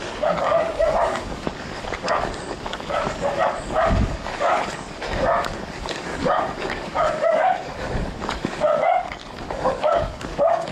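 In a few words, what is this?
dog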